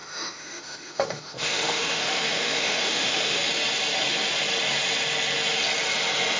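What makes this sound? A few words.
toothbrush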